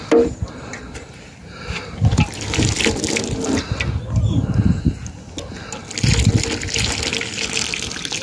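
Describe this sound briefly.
Boiling water being poured in irregular spells onto a wire-mesh cage trap and the snow beneath it, splashing and trickling with short pauses between pours.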